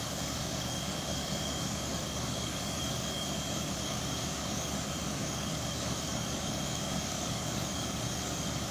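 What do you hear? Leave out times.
Borehole drilling rig running steadily, with compressed air blowing water and spray up out of the borehole around the drill pipe. The engine and air rush together make one even, continuous noise with a thin high whine over it.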